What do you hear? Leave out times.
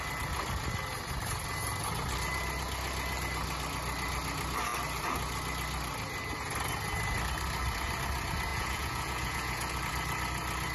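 Mitsubishi MT33 compact tractor's diesel engine running steadily at low speed as the tractor is driven slowly with a rotary tiller mounted on the back.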